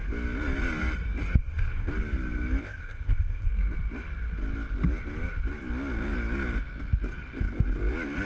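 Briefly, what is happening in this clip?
Dirt bike engine revving up and down as the throttle is worked over a rough trail, its pitch rising and falling over and over with brief drops when the throttle is chopped.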